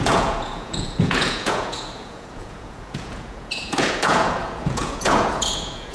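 A squash rally: sharp, echoing cracks of the ball struck by rackets and hitting the court walls at an irregular pace, with a lull in the middle and a quicker run of shots near the end. Short high squeaks of court shoes on the floor come in between the shots.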